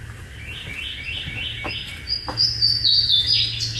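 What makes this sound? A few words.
bird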